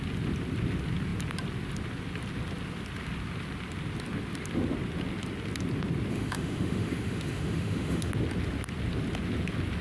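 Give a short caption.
Thunder rumbling in several slow swells under steady rain, with scattered sharp ticks of raindrops striking close by.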